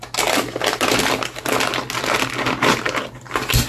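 Small clear plastic zip bag crinkling and rustling in the hands as it is opened and its contents pulled out, with one sharp click near the end.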